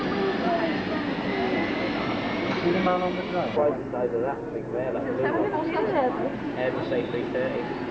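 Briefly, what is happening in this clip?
Indistinct chatter of several voices, with no clear words.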